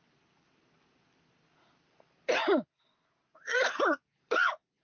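A woman coughing: a quick series of short, loud, throaty coughs in three bunches starting about halfway through, after a quiet start.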